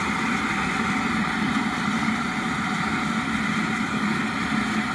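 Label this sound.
hose water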